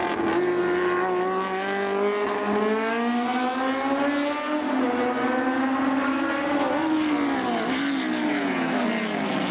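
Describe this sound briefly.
Racing sports-prototype engines at high revs on track, their pitch climbing as a car accelerates. Later, more than one engine tone falls and crosses as the cars pass and lift off, with crackling from the exhaust as it spits flame on the overrun.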